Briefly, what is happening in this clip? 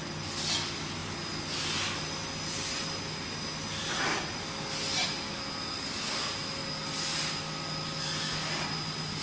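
Pulp molding tray production line running.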